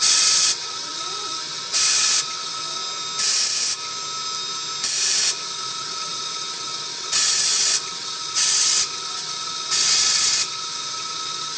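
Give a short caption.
MIG welder welding steel parts held in a fixture.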